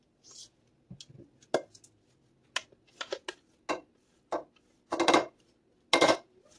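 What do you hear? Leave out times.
Silicone spatula knocking and scraping against a mixing bowl while thick cream cheese filling is scraped out: a string of irregular sharp clicks and taps.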